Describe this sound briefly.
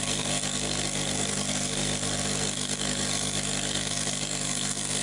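Hot air rework gun blowing steadily: a constant hum with a hiss of moving air, as it heats a replacement MOSFET onto a motherboard's VRM section.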